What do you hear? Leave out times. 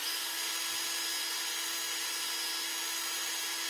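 Cordless drill running at low speed, its twist bit boring through a plastic screwdriver handle.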